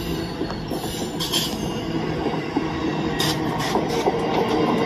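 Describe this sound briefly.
LEGO train cars rolling past on plastic track: a steady rattle of wheels, with several brief sharp squeaks and clicks.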